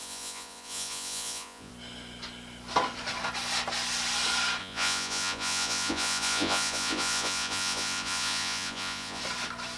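A cloth rag rubbing back and forth along a wooden quilt rack, buffing in paste wax. It is a dry scrubbing sound that gets louder about three seconds in, where a sharp knock also sounds.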